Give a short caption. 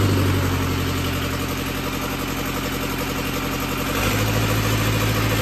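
Lister HR4 four-cylinder air-cooled diesel engine running on its first run after a full rebuild.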